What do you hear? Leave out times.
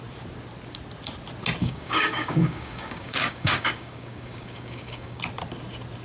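Small hand tools (metal tweezers and a plastic spudger) clicking and scraping against an opened iPod Touch's battery and parts in scattered taps.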